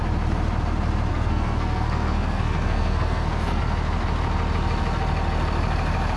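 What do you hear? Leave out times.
Ford medium-duty water truck's diesel engine idling steadily.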